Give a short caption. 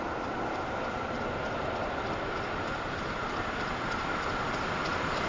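A steam-hauled passenger train approaching on the rails, growing steadily louder, with a steady high tone over the running noise.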